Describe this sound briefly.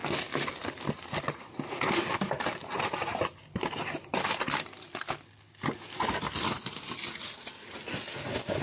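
Cardboard hockey-card blaster box being opened and its foil-wrapped card packs taken out and handled.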